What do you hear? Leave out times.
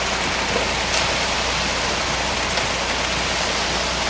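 Concrete mixer truck discharging wet concrete down its chute onto a gravel bed, a steady rushing noise over the truck's low engine hum.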